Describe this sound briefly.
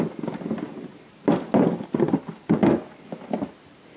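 Sneakers being handled and set down on cardboard shoeboxes: irregular soft knocks and rustling.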